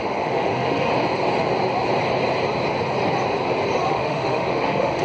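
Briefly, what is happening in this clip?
Steady rushing ride noise inside an Alstom AS 02 steel-wheeled metro car running on elevated track, while another train passes close alongside on the other track.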